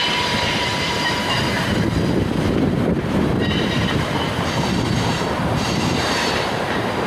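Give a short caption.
Freight train of covered hopper cars rolling around a curve, its wheels squealing in steady high tones over the rumble of the cars.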